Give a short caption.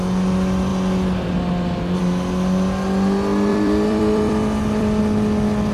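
Kawasaki Z900's inline-four engine running through an Ixil SX1 full exhaust system while the bike is ridden. The engine holds a steady note.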